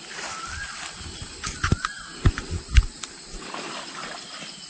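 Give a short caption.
Steady high-pitched drone of insects in the undergrowth.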